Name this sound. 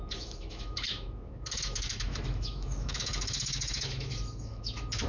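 sparrow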